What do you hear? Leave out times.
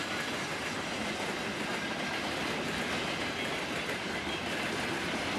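Freight train of covered hopper wagons rolling past, its steel wheels rumbling and clattering steadily on the rails.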